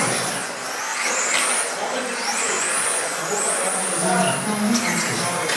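Radio-controlled electric touring cars with 17.5-turn brushless motors running laps. Their high-pitched motor and drivetrain whine rises and falls in pitch as they accelerate and brake.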